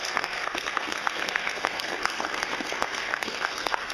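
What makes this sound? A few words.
applause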